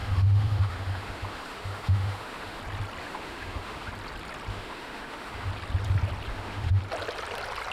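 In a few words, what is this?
stream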